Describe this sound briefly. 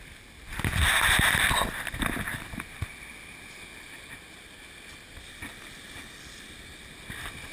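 Small waves washing onto a shingle beach, a faint steady rush.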